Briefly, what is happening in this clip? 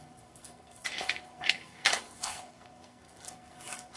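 Paper coffee filters and lace rustling and crinkling as they are handled and pressed down by hand, in about a dozen short, irregular rustles.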